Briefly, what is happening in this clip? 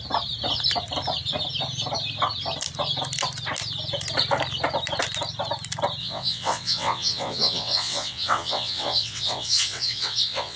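Young chicks peeping continuously in a high pitch, with many short clicks scattered through it and a low steady hum underneath.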